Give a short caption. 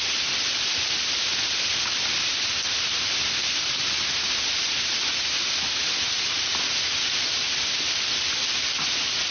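Hard rain falling steadily as an even hiss, with a few sharper drop hits here and there.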